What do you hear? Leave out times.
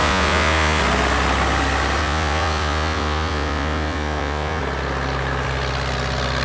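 HMT 5911 tractor's diesel engine running steadily while pulling an implement through soil, its diesel injection pump freshly serviced.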